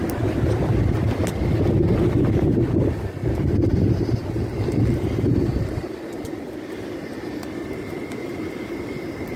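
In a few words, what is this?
wind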